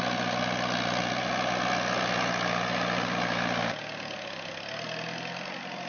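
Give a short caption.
Kubota tractor's diesel engine running steadily under load while driving a rear rotary tiller through flooded paddy mud.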